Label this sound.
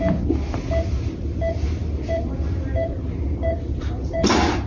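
patient monitor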